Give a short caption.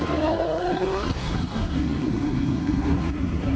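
2007 Yamaha R6's 600 cc inline-four engine under way as the bike pulls off.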